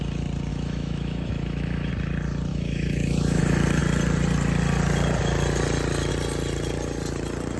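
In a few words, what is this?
snowblower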